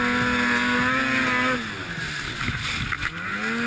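Ski-Doo snowmobile engine held at high revs while the sled pushes through deep powder, then falling off about two seconds in, with a few sharp clicks, before revving up again near the end.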